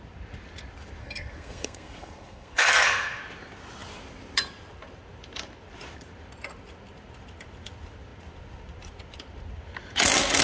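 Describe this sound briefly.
A wrench working a rusty nut off a bolt on the front gear cover of a 1936 Caterpillar RD-4 engine.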